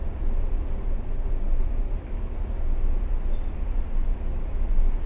Cressingham Rd, Reading, UK - The Retreat Cabin
A ten minute meditation in the retreat cabin at the bottom of the garden of Reading Buddhist Priory (Spaced pair of Sennheiser 8020s + SD MixPre6)
30 January 2018, 12:50